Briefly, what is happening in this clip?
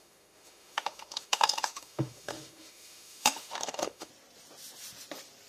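AA batteries pressed into the plastic battery compartment of an automatic soap dispenser and its plastic cap fitted back on: an irregular run of small plastic clicks and taps.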